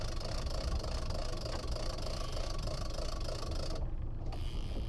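Boat engine running steadily at trolling speed, with wind on the microphone; a higher whirring layer stops suddenly about four seconds in.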